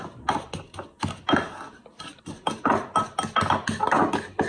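Wooden spatula scraping and knocking against a ceramic bowl while stirring a mixture, in quick irregular strokes, a few each second.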